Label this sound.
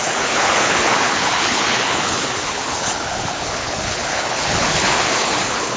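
surf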